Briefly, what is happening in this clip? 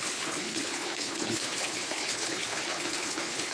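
Steady rain falling, a dense patter of drops striking roofs and wet ground.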